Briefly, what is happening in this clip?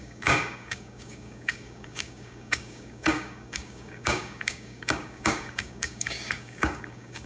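Chef's knife chopping fresh mushrooms on a thin plastic cutting mat over a granite countertop.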